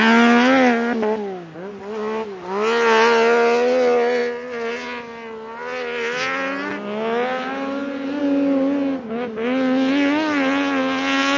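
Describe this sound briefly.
Piaggio Ape Proto three-wheeler with a swapped-in Triumph 675 inline-three motorcycle engine, driven hard and drifting on snow.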